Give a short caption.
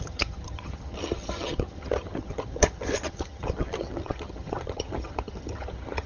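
Close-miked chewing of a mouthful of bibimbap mixed with salted herring roe, with many small crunchy, wet clicks. A spoon scrapes the stainless steel bowl while scooping the next bite.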